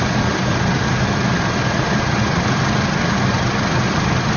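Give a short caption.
Steady engine drone of the aircraft filming from above, with no breaks or impacts, and a faint steady high whine over it.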